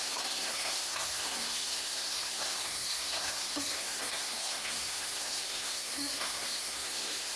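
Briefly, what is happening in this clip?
Pieces of gar fish frying in a pan of hot oil: a steady sizzle with scattered pops and crackles.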